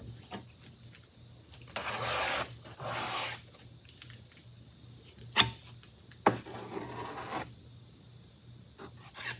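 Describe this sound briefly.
A 4-inch drywall knife scraping Bondo body filler across a wooden door.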